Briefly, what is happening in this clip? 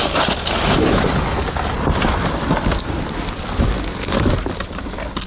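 Plastic bags and cardboard rustling and crinkling close to the microphone as items are rummaged through, with irregular crackles and small knocks.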